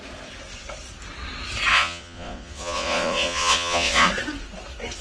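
A cooking utensil stirring and scraping rice cakes around a nonstick frying pan in several strokes, with a sharp knock against the pan near the end.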